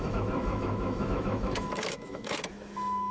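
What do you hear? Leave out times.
A minivan's 3-litre engine cranking on the starter in two long stretches without catching, with a warning chime beeping throughout. The owner suspects the fuel is so low that the pump is sucking air.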